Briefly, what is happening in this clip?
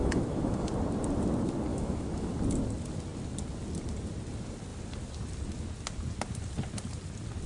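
Steady rain falling, with several low rolls of thunder.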